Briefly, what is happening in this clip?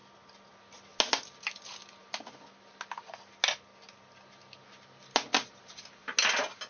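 Scattered light clicks and clinks of kitchenware as a wooden spatula lifts roasted peppers off a parchment-lined metal baking tray toward glass jars.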